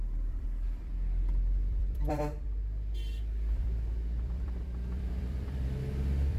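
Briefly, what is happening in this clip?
Truck engine running steadily under way.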